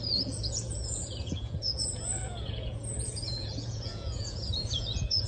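Several small songbirds singing at once in an early-morning chorus, many short overlapping chirps and warbled phrases, over a low steady hum.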